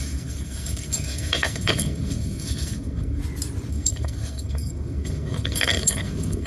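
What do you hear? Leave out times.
A puppy chewing and pushing a wooden-handled brush about on brick paving: rubbing and scraping.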